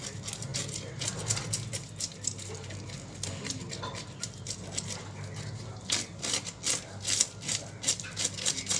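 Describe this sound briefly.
Knife scraping the scales off a small tilapia on a wooden chopping block.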